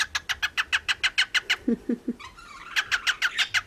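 Pet cockatiel chattering: a rapid run of short, sharp chirps, about eight a second. The run breaks off briefly around the middle and starts again.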